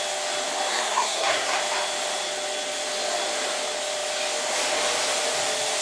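Steady background hiss with a faint even hum beneath it, and a couple of faint brief sounds about a second in.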